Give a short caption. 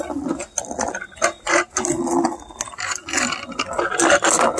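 A child's small bike rolling over asphalt, its wheels and frame making a running rattle with scattered knocks and clicks.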